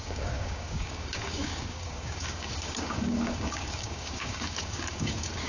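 Steel ladle stirring thin, watery kolai dal in a metal pan: faint liquid swishing with scattered light clicks of the ladle against the pan.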